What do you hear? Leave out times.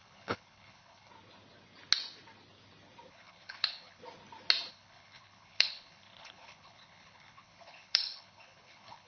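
Sharp clicks and clacks of a watch case press tool and its press dies being handled and set into their plastic storage box.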